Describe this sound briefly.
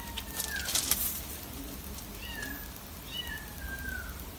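Kittens mewing: short, high-pitched calls that fall in pitch, about seven of them.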